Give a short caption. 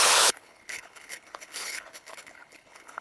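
Footsteps on a dirt forest trail: irregular scuffs and crunches of walking hikers, with a faint steady high-pitched hum and small chirps behind them.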